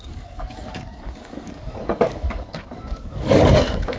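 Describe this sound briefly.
A metal wheelbarrow loaded with broken stones rattling as it is pushed over rough ground.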